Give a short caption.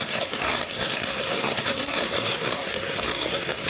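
Electric hand mixer running steadily, its twin beaters whisking an oil, sugar and egg batter in a glass bowl.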